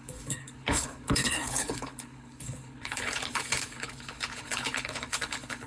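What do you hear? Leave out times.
Chef's knife chopping peeled shrimp on a wooden cutting board.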